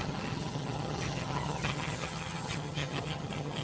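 Outdoor ambience: a steady low hum with scattered short clicks and rustles, and a faint brief call about one and a half seconds in.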